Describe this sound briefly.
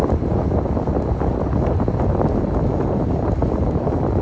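Wind buffeting the microphone of a camera on a moving bicycle, a steady low rumble.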